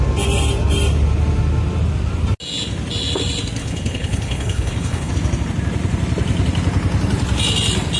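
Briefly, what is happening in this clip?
Two vehicle horn blasts over a constant street din.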